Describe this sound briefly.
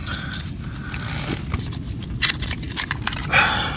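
Knife blade scraping and clicking against an oyster shell on rock as a wild native oyster is pried loose, with a few sharp clicks.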